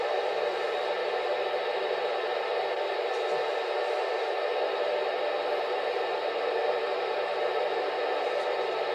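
Steady static hiss from an ICOM dual-band amateur transceiver's speaker, tuned to 145.800 MHz with the squelch open: FM receiver noise with no station coming through.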